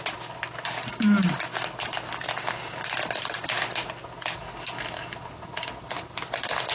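Plastic snack bag crinkling in irregular bursts of small crackles, with a short hummed 'mm' about a second in.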